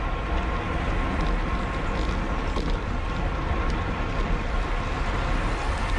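Wind rushing over the microphone of a camera on a road bicycle at race speed, with the steady hum of the bike's tyres and chain drivetrain and a few faint clicks.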